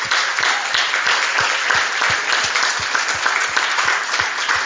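Congregation applauding, a dense patter of many hands, with one close clapper near the microphone keeping an even beat of about three claps a second.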